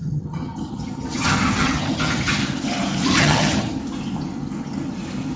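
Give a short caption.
Kitchen tap running into a stainless-steel sink while dishes and a pot are rinsed.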